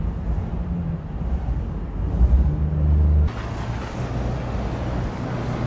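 Street traffic noise: a low vehicle engine rumble, which gives way abruptly about three and a half seconds in to a steady wash of road noise.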